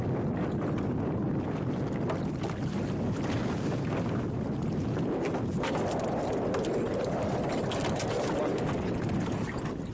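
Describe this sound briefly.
Wind buffeting the microphone over open water, a steady rushing noise.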